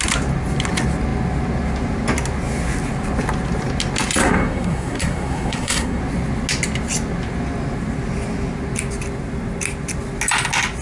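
Scattered sharp metallic clicks and taps from a Singer 153W103 cylinder-arm leather sewing machine as a thick stack of stitched leather is worked out from under its presser foot and the thread drawn out, over a low steady hum. A quick cluster of clicks comes near the end.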